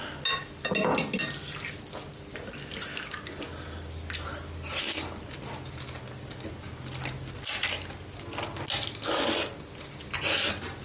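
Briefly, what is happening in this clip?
Close-up eating sounds of creamy fettuccine: wet slurping and chewing, with a fork and chopsticks clinking and scraping on a ceramic plate in scattered sharp clicks.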